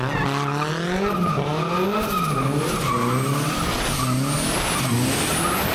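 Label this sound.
drift car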